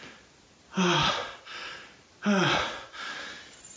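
A man's voice letting out two short, breathy sighs about a second and a half apart, each falling in pitch.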